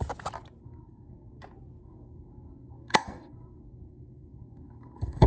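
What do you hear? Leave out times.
Cheap Swiss Army spring-powered airsoft pistol being cocked and fired again and again.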